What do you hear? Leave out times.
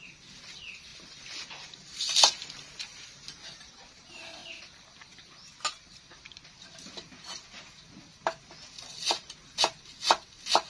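Cleaver chopping green onions on a round wooden chopping block.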